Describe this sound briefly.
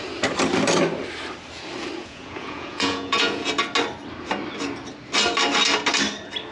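Steel grill grate and heavy steel panels of a flat-pack grill and fire pit being handled and fitted together: metal scraping and rubbing on metal, with scattered clicks.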